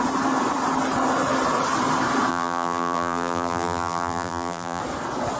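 Steady rushing of wind and water with a faint engine hum, picked up by a police body camera on a boat running at speed.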